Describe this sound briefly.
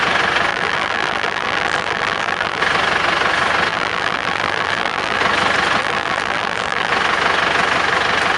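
Tow truck's engine running steadily at idle, an even drone with no change in pace.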